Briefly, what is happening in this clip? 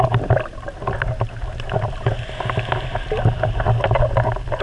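Muffled underwater water noise: water sloshing and moving against a submerged camera, with many irregular clicks and knocks over a steady low rumble.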